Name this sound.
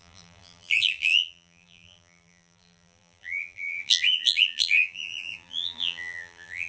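thrush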